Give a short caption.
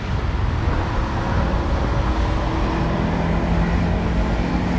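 Road traffic on a city street: vehicles passing with continuous engine and tyre noise.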